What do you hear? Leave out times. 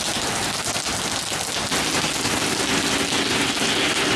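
Heavy rain pouring onto a paved driveway, a dense, steady hiss of falling and splashing drops.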